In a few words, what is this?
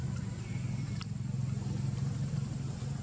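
engine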